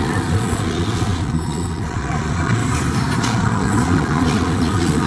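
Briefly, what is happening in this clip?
A steady low mechanical hum, like an engine running nearby, with scattered light clicks.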